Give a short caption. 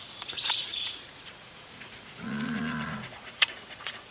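Mouth and hand sounds of a person eating.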